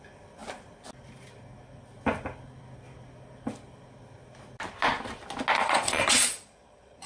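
Kitchen-counter handling sounds: scattered light clicks and taps as vegetables are set on a plate and plastic food containers are moved. About four and a half seconds in comes a louder spell of rapid clicking and rattling, then a single short knock with a brief ring near the end.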